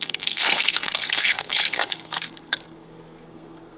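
Trading card pack wrapper crinkling and tearing as an Upper Deck SPX hockey pack is ripped open by hand, a dense crackle for about three seconds that then stops.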